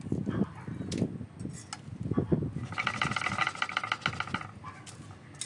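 Gloved hands handling a potted ficus bonsai: leaves and branches rustling, with knocks and a few sharp clicks. About three seconds in, a pulsing, buzzy animal call lasts about a second and a half.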